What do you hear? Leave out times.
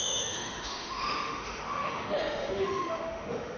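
Sports shoes squeaking and stepping on an indoor court floor as a badminton player moves through footwork, several short squeaks.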